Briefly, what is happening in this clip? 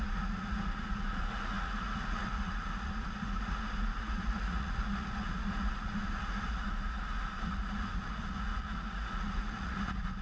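A BMW K1600GTL touring motorcycle cruising at a steady speed: wind rush over the microphone mixed with the inline-six engine's drone, even and loud throughout, without revving or gear changes.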